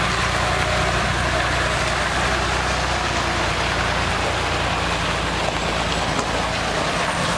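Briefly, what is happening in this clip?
Cummins ISC diesel inline-six of a Freightliner M2 water truck running steadily, driving its PTO water pump, with the steady rush of water spraying from the truck.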